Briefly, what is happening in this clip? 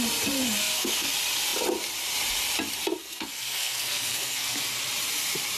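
Seasoned beef fajita meat sizzling steadily on the hot grill grate of a Ninja indoor grill, with a few sharp clicks of tongs against the grate as the meat is arranged.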